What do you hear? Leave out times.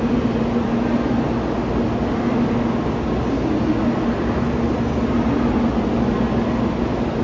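Shinkansen station platform ambience.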